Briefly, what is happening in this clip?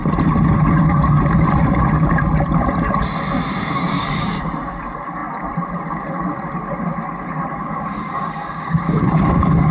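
Scuba diver breathing through a demand regulator underwater: a short hiss on each inhale and a longer bubbling rumble on each exhale.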